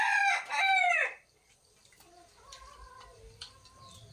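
A rooster crowing once: one loud call of about a second and a half, in two parts, falling in pitch at its end.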